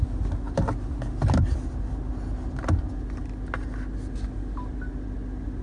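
A smartphone knocking and sliding as it is set down onto a car's wireless charging pad in the centre console, about four sharp knocks with the loudest near one and a half seconds in. Under them runs a steady low cabin hum, and a faint short two-note beep sounds about four and a half seconds in.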